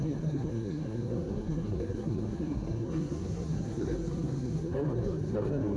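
SGM Sprinter electric multiple unit running along the line, heard from inside the driver's cab: a steady rumble and rush of wheels on rail. It grows briefly louder twice, about four and a half and five and a half seconds in.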